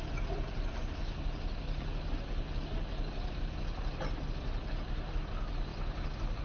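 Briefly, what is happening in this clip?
Kobelco SK140 excavator's diesel engine running steadily as the arm and bucket dig, with a few faint clicks of rock.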